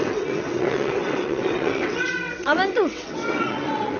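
A young child's high voice vocalising, with a quick falling squeal just before three seconds in.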